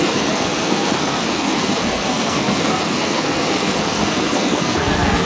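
Steady rush of a small mountain stream tumbling over rocks and a low cascade, getting deeper near the end.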